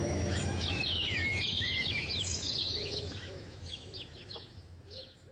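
Birds chirping: a busy flurry of short, high chirps that thins out and fades away toward the end.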